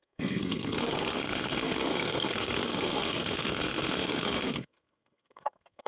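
Chainsaw ripping lengthwise through a wooden beam: a loud, steady cutting noise that starts abruptly about half a second in and cuts off suddenly about four and a half seconds later.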